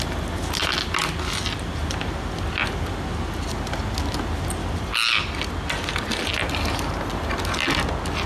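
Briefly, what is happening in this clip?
Two Indian ringneck parakeets.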